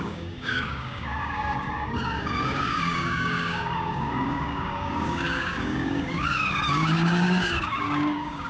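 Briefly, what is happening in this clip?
Mostly stock Nissan 370Z's 3.7-litre V6 revving up and down while the car spins donuts, its rear tyres squealing in long, wavering screeches.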